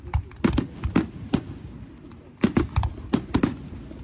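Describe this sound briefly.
Aerial firework shells bursting in a rapid, continuous barrage.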